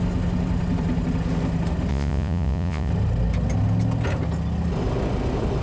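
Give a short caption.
Armoured vehicle engines running as tracked Ulan infantry fighting vehicles drive along a dirt track, heard from inside a following vehicle: a steady low drone.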